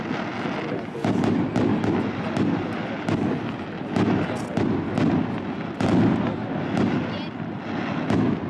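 Aerial firework shells bursting in quick succession: a string of loud booms, about one a second, mixed with sharper cracks.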